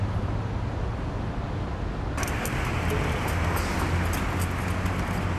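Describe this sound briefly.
City street traffic: a steady rumble of passing cars and buses.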